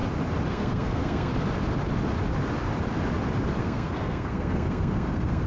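Steady wind rush over the microphone with tyre and road noise from a LiveWire S2 Del Mar electric motorcycle cruising on a highway. There is no engine note, only an even rushing noise.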